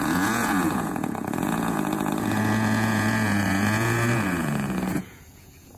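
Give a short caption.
Super Tigre Bluehead two-stroke glow engine of a radio-control model plane running, its revs rising and falling several times as the throttle is worked.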